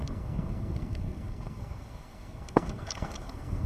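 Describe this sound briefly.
Mountain bike riding over a rough dirt trail: steady rumble of wind on the microphone and tyres on the ground, with bursts of rattling and knocks over bumps.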